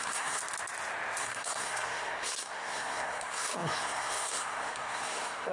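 Footsteps through dry woodland undergrowth and leaf litter: scattered small twig-and-leaf crackles with one sharper snap about two and a half seconds in, over a steady background hiss. A short murmur of a man's voice comes just before four seconds in.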